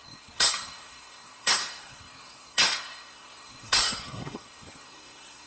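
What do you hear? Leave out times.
Hammer blows on red-hot sword steel laid over a round steel-block anvil, a sharp metallic ring on each strike.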